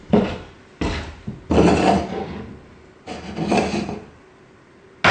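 A run of knocks and short scraping clatters on a wooden table top as eggs, a plastic measuring cup and a bottle are picked up and set down, five in all, the sharpest and loudest near the end.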